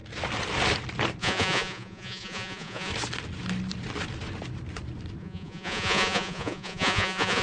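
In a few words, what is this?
packaging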